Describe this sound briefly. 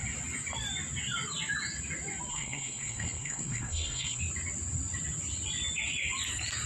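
Small birds chirping and twittering in many short calls, over a steady high-pitched whine.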